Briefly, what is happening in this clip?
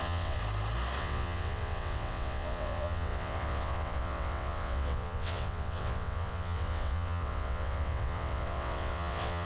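Hyundai Robex 130W wheeled excavator's diesel engine running steadily under load while it digs and swings earth, with a few sharp clanks from the bucket and boom.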